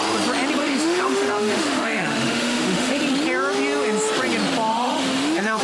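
Earthwise 12-amp corded electric snow shovel switching on and running steadily under load, its motor and rotor churning through heavy, wet, slushy snow.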